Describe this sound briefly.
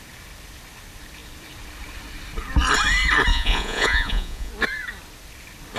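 Birds calling: a few faint calls early on.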